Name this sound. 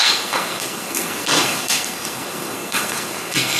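CD case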